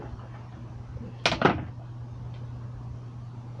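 Handheld ATG adhesive glider gun laying double-sided tape onto a paper strip: a small click, then a short, loud zip about one and a half seconds in.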